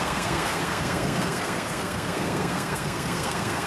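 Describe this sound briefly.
Heavy downpour: a steady, loud hiss of rain pouring onto the platform and tracks, swelling in strength a few times.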